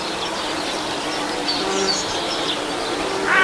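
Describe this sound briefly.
Bumblebees and honeybees buzzing as they forage among phacelia flowers, the hum swelling and fading as they come and go. Birds chirp in the background.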